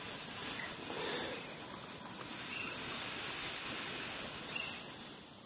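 Steady high-pitched insect hiss with a few faint bird chirps.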